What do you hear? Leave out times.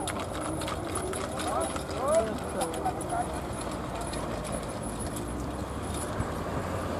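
Hoofbeats of a four-pony team pulling a marathon carriage, with people's voices and calls in the background.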